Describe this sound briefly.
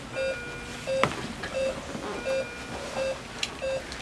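Patient monitor beeping with each heartbeat.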